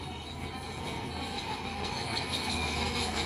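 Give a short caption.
Crawler bulldozer working loose rock fill: its steel tracks squeal and clank steadily over a low diesel engine drone.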